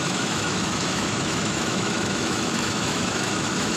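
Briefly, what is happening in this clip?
Diesel engines of a JCB 3DX backhoe loader and farm tractors running steadily.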